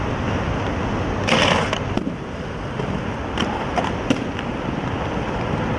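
Skateboard on a granite plaza: a short scrape about one and a half seconds in, then a sharp loud clack of the board, and a few lighter board clacks a couple of seconds later, over a steady low traffic hum.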